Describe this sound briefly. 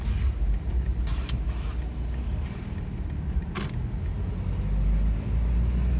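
Steady low rumble of a car driving, heard from inside the cabin, with a few short clicks and ticks scattered through it.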